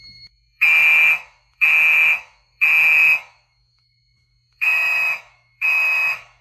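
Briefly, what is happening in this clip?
Gentex fire alarm horn strobes sounding the temporal-3 evacuation code.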